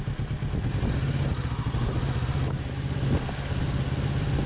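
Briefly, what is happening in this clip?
2017 Kawasaki Z650's parallel-twin engine through its stock exhaust, running steadily at low revs as the bike rolls through traffic, with no big revving.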